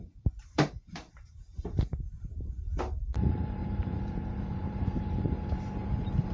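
A few light knocks and clicks as things are handled at a table in a yacht's cabin. Then, about three seconds in, a sailing yacht's inboard diesel engine runs steadily as the boat motors out.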